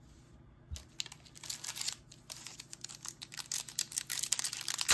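Topps Chrome trading cards being handled: a light thump about a second in, then a run of fast clicks and crinkles as the cards are shuffled and slid against each other, with a louder rustle near the end.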